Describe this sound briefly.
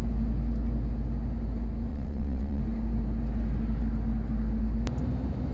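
Heavy truck driving at highway speed, heard from inside the cab: a steady engine drone with road rumble.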